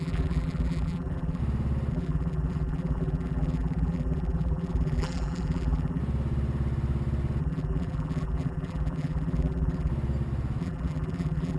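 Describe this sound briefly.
Semi truck's diesel engine idling steadily.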